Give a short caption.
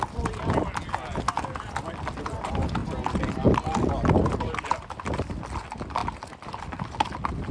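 Hooves of several horses clip-clopping on pavement at a walk, a dense, irregular run of sharp strikes, with people talking among the riders.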